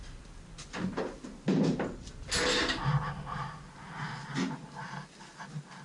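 Footsteps and shuffling on a plate-aluminium boat deck: scattered knocks, with a louder thump about one and a half seconds in and a brief rustling rush just after.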